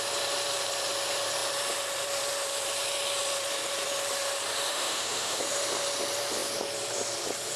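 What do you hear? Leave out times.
A handheld electric air appliance running steadily, aimed into an open rocker panel: a constant rush of air with a steady motor whine.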